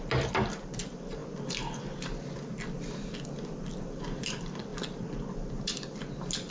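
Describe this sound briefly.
A person chewing and biting air-fried chicken wings, with irregular sharp crunches and mouth smacks.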